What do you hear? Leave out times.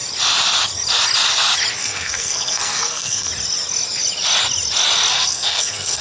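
Pump-action hand sprayer hissing out insecticide in short squirts.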